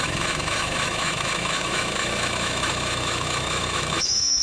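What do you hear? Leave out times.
Wilesco toy steam traction engine running steadily on the spot.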